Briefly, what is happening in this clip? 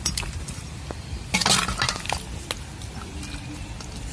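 A metal ladle clinking and scraping against the metal pot and container as chicken gravy is served. Scattered light clicks.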